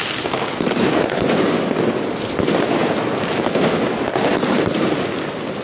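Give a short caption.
Fireworks batteries firing: a dense, continuous run of sharp cracks and bangs from shots bursting overhead.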